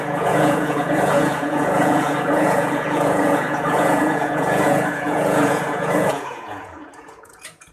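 Metal lathe running with a stainless bolt spinning in its chuck while its head is turned down: a steady mechanical drone with a few steady tones. The lathe is switched off about six seconds in and winds down to a stop.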